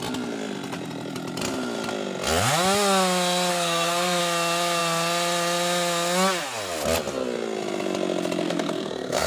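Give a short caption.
Husqvarna 390XP two-stroke chainsaw bucking the felled teak tree's branches and trunk: the engine revs up and drops back to idle again and again in short bursts.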